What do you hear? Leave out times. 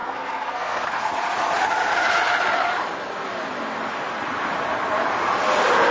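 Car engine running at speed, its note rising and falling as it accelerates, over tyre and road noise.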